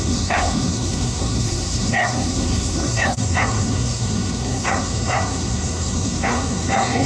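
Dog barking: about ten short barks, unevenly spaced, over a steady background hiss.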